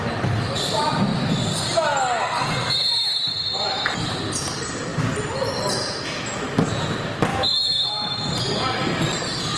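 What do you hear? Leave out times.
A basketball being dribbled on a hardwood court, with players' voices calling out and a few short high squeaks, all echoing in a large gym.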